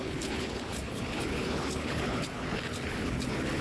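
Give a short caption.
City road traffic and engine noise while moving along a street.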